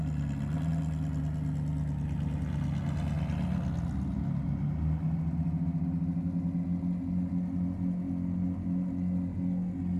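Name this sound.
car engine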